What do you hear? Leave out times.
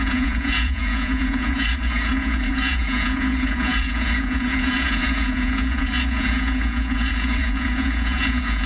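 Polaris RZR side-by-side running steadily at trail speed, heard from a camera mounted on the vehicle, with wind noise and frequent small knocks and rattles over the bumps.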